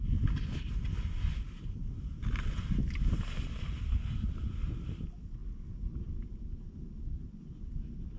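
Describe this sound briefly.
Wind buffeting the microphone: a constant low rumble.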